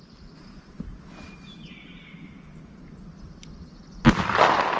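A single shot from a Smith & Wesson Model 15 .38 Special revolver with a 4-inch barrel, firing a 158-grain round-nose lead .38 Special round, about four seconds in, followed by a long echo trailing off.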